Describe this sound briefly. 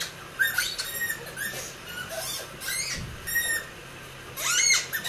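Yellow spiky rubber squeaky ball squeaking as a Labrador mouths it.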